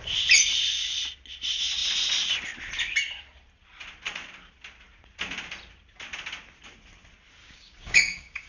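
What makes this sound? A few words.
lovebird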